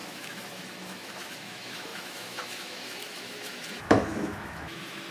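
Sugar melting into caramel in a nonstick saucepan, sizzling softly while a silicone spatula stirs it; the sugar is just starting to turn brown. One sudden short knock about four seconds in.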